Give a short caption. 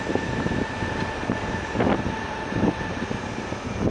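Electric tourist train riding along, with a steady whine over irregular knocks and rattles from the carriages.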